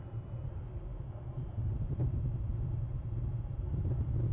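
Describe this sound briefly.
Wind blowing across an outdoor camera microphone.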